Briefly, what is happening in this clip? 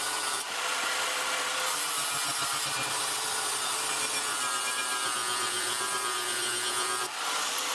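Angle grinder with an abrasive disc grinding rust off a steel axe head. The motor's pitch wavers up and down as the disc is pressed on and eased off, and the sound shifts abruptly several times.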